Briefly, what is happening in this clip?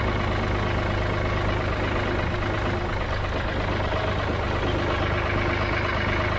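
1965 Ford 3000's three-cylinder diesel engine running steadily as the tractor crawls along in low range, lowest gear.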